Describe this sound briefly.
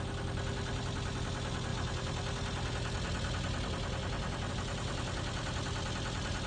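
Diesel engine of a multi-axle modular heavy-haul transporter rig running steadily at low revs, a constant low hum that hardly changes.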